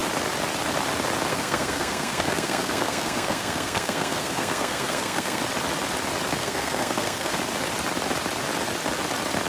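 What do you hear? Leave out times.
Steady rain falling on broad garden leaves and foliage, an even patter with no breaks.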